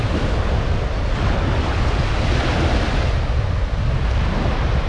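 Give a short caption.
Ocean surf washing onto a sandy beach.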